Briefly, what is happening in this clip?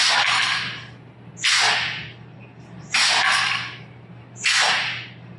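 Pneumatic air cylinders of a poker chip dispenser cycling its escapements in auto mode.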